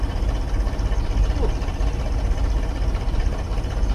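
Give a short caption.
Tractor's diesel engine idling steadily.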